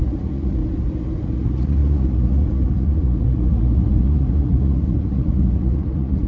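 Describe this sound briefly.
Steady low rumble of a car driving along a lane, heard from inside the cabin.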